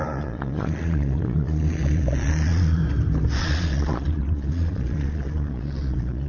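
Kayak paddle strokes splashing in the water, one every second or two, over a steady low rumble.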